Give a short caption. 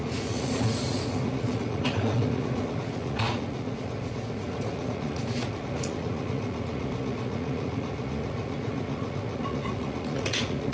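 Steady low mechanical hum.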